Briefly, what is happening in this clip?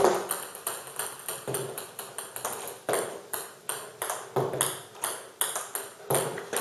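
Table tennis serves one after another.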